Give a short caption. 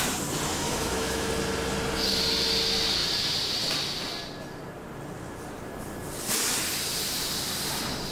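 Machinery running steadily.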